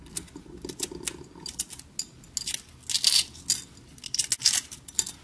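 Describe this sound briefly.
Shells of hard-boiled eggs being cracked and peeled by hand, a run of irregular sharp crackles and clicks as the shell breaks and its pieces drop into a bowl.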